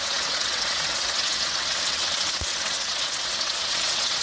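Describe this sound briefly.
Honeycomb-cut pork belly, shiitake and oyster mushrooms, garlic and green onion sizzling steadily in a frying pan.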